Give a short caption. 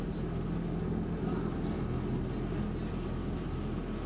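Cabin noise inside a Saltsjöbanan C10 electric commuter train running at speed: a steady rumble with a low hum.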